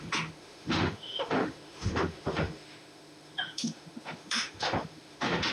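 A series of irregular light knocks and clicks, about a dozen short strikes spread over several seconds.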